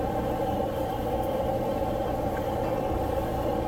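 Steady rushing noise of a high-output gas wok burner running at full flame under a wok of soup, with a low rumble underneath.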